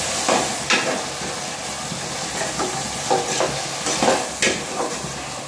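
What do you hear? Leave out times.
Chopped tomatoes sizzling in hot oil in an aluminium pressure cooker while a steel ladle stirs them, scraping and knocking against the pot in quick clicks.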